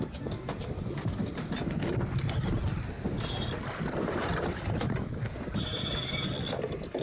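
Wind buffeting the action-camera microphone over the steady rumble of a boat at sea and water against the hull, with irregular clicking from a heavy jigging reel being cranked. Two short hissy gusts stand out about three seconds in and again near the end.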